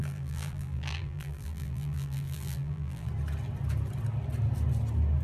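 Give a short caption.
Stiff-bristled plastic scrub brush scrubbing a plastic toy animal in soapy water.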